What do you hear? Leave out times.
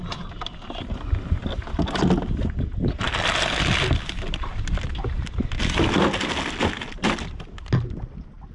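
Knocks and scraping as tied mud crabs are handled and set into a hard plastic cooler box.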